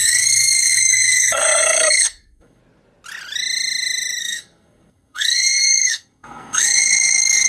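A cockatiel calling: five long, loud, flat whistled calls with short gaps between, each sliding briefly up into a steady high note. The second call is shorter and drops lower.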